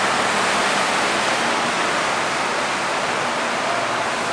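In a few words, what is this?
vehicles in floodwater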